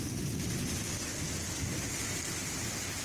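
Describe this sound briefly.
Heavy rain during a thunderstorm: a steady rushing hiss of the downpour, with water pouring off the roof edge and splattering into a puddle below.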